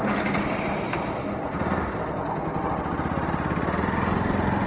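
Motorcycle running along a road: steady engine and road noise with wind buffeting the microphone.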